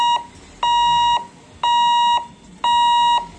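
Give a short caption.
Warning beeper of a railway level crossing's electric lifting barrier, sounding while the boom rises to open the road.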